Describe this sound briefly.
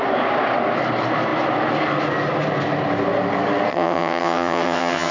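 A pack of stock-car race trucks running at speed around a paved oval, their engines sounding together in a steady, loud drone.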